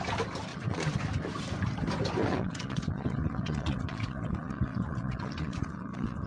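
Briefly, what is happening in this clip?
Engine of a motorized outrigger boat running steadily while underway.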